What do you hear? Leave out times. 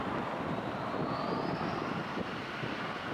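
Airbus A320's twin turbofan engines spooling up for takeoff.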